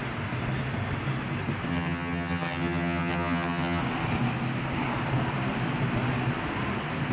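Steady street traffic noise, with the low steady hum of engines running beneath it.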